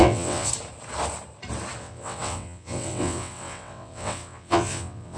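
Popped popcorn being stirred and turned over with a wooden spatula in a pan to coat it in caramel: irregular rustling and scraping strokes, roughly one a second.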